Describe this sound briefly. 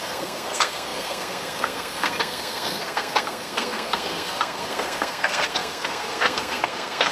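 Narrow-gauge steam train rolling slowly past: steel wheels clicking and clanking over the rail joints as the locomotive and carriages go by, with some hissing of steam from the locomotive.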